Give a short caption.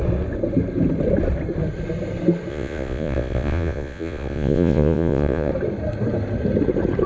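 Muffled underwater noise picked up through a camera's waterproof housing.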